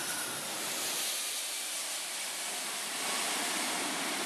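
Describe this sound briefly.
Large four-engine turbofan jet transport passing low on approach.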